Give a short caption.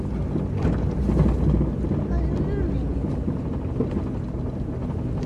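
A 4x4's engine running steadily at low speed, heard from inside the cabin, with scattered knocks and rattles from the vehicle on a rough dirt track.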